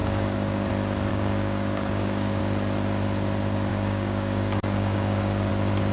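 Steady electrical mains hum with a stack of tones, over faint hiss, with a few faint computer mouse clicks.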